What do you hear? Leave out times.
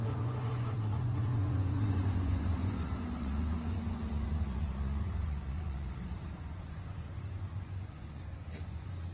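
Diesel engines of snow-removal vehicles: a John Deere wheel loader with a snowblower attachment runs close by.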